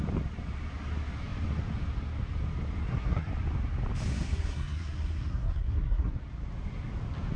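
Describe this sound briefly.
Wind buffeting the microphone over the low rumble of a tour bus's engine and road noise.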